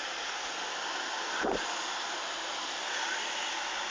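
Steady rushing background noise, with one short, loud thump about one and a half seconds in.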